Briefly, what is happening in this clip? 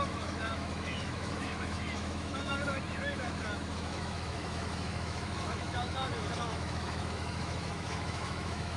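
John Deere 5050D tractor's three-cylinder turbo diesel running steadily at working revs under the load of a 7-foot rotavator, its note holding without dropping.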